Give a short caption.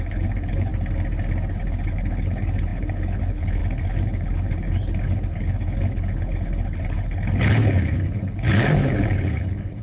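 1986 Ford F-150's rebuilt 351 Windsor small-block V8.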